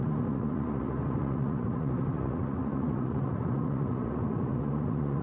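Steady engine and road drone inside a moving vehicle's cabin, with an even low hum.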